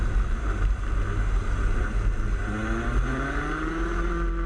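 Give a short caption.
Go-kart engines running at racing speed.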